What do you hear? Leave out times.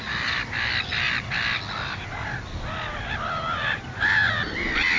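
A black-headed gull colony calling.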